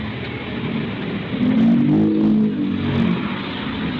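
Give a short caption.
Street traffic.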